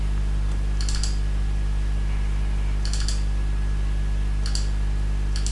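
Computer mouse button clicked in short double-clicks, four times spread across a few seconds, over a steady low electrical hum.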